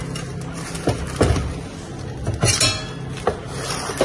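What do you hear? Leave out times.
Cling film being pulled off its roll and wrapped around a ceramic plate, with the plate and roll knocking and clattering on a cutting board and steel counter.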